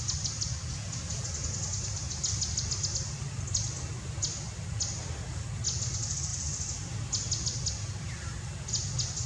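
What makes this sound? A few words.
chirping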